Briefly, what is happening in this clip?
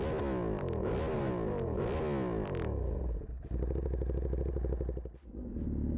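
A superbike engine is revved in quick, repeated throttle blips, its exhaust popping and crackling, the kind of revving used to make the exhaust throw flames.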